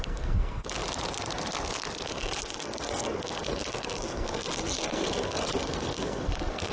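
Close crinkling and crackling handling noise, a dense run of small sharp clicks that starts suddenly about a second in and goes on irregularly.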